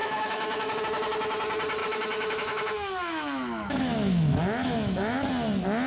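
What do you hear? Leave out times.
Several motorcycles revved hard in turn while standing still, with quick throttle blips that rise and fall and spells of revs held high.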